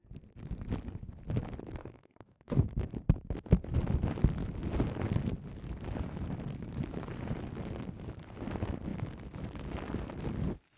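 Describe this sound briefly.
Clear plastic wrapping crumpled and crinkled in the hands close to the microphone.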